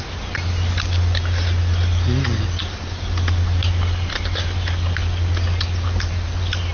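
Mouth smacking and wet clicks of a person eating wild honeycomb and licking his fingers, several small clicks a second, with a brief low "mm"-like voice sound about two and a half seconds in, over a steady low hum.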